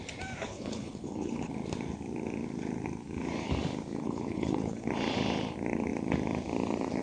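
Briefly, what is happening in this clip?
Ragdoll kitten purring, a faint, steady low rumble.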